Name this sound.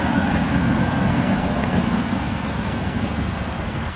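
traffic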